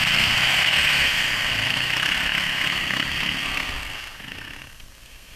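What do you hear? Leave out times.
Quad (ATV) engines revving hard as the quads plow through a deep, water-filled mud rut, with water and mud splashing.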